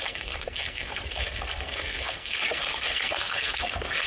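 Shallow, sandy stream water trickling, with irregular small splashes and sloshes.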